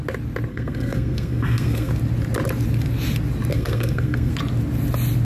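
Small handling sounds of a plastic wiring plug and cable being fitted: scattered light clicks and rustles over a steady low hum.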